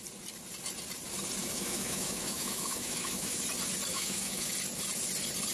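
Steel scraper scraping flaking paint and loose plaster off a damaged wall: a continuous scratchy rasping made of many small strokes, a little louder after the first second or so.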